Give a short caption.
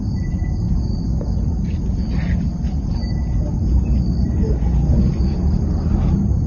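Night insects, crickets, chirping.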